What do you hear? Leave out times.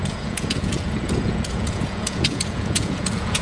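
EMD SD9 diesel locomotive rolling slowly with a train.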